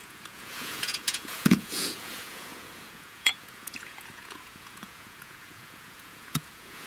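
Beer being poured from a glass bottle into a glass, with a few sharp glass clinks.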